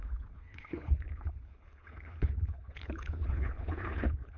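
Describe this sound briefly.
Water sloshing and splashing against a surfboard-mounted camera, with irregular splashes over a steady low rumble of wind and water on its microphone.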